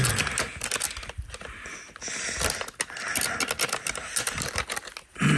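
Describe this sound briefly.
Wire coat hanger scraping and clicking against bone inside an elk skull's brain cavity as the brain is stirred up, a rapid, irregular run of clicks and scrapes.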